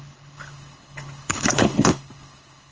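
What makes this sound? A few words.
plastic toys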